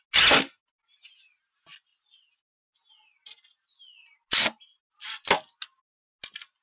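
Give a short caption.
Wooden boards being handled.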